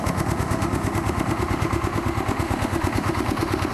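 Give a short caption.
Andoria S320 single-cylinder stationary diesel engine running steadily, with an even chugging beat.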